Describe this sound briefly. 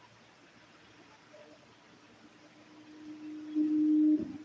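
Public-address microphone feedback.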